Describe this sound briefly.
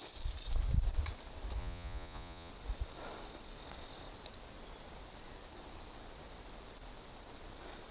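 Steady high-pitched chorus of insects.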